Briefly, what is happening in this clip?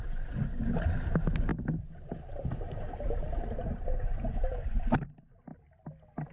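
Underwater camera audio: water rushing and bubbling around a freediver, with crackling.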